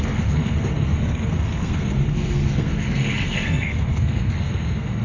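Steady low rumble of road and engine noise inside a moving car's cabin. A brief high chirp sounds about three and a half seconds in.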